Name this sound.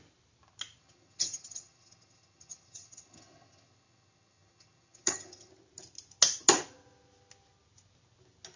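pliers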